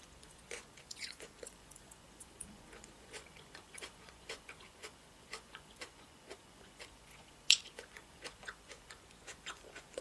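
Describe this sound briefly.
A person chewing mouthfuls of crab-stick salad with corn and cucumber, close up: many short, soft mouth clicks and smacks.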